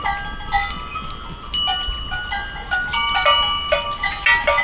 Ein Tag später zur gleichen Zeit: Die Ziegen ziehen allmählich weiter.
Patmos, Greece, 6 October 2004, ~17:00